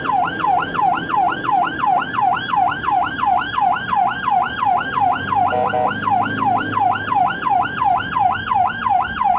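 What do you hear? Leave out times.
Ambulance siren on a fast yelp.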